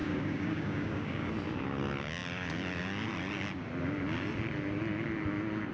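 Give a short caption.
Motocross bike engines running on the track, their pitch rising and falling as the riders work the throttle.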